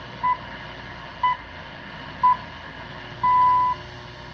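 BBC Greenwich Time Signal pips heard through a 1949 Westinghouse International tube radio on shortwave: three short high beeps a second apart, then a longer final beep marking the top of the hour. Steady shortwave static hiss runs underneath.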